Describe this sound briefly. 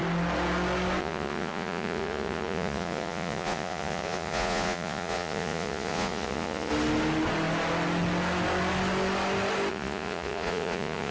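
BMW X6M's twin-turbo V8 running hard on a chassis dyno through a Meisterschaft turbo-back exhaust, the revs climbing slowly in one long pull. The exhaust note is loud and steady.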